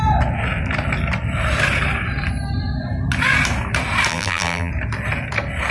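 Toy RC dump truck's small electric motor and plastic gearbox whirring as it drives over a tile floor. There is a louder clattering, clicking stretch in the middle.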